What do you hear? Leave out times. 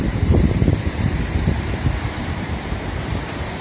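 Heavy surf breaking on the shore below, a steady wash of noise.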